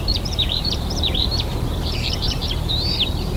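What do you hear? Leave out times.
Many small songbirds singing and calling together in a dense dawn-meadow chorus of quick chirps, trills and short whistled notes, over a steady low background rumble.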